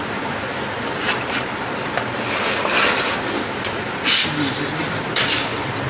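Products and their packaging being handled: scattered light clicks and taps over a steady background hiss.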